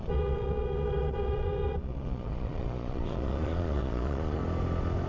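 A vehicle horn sounds one steady, two-note blast for about a second and a half near the start, over running motorcycle engine and road noise that carry on after it.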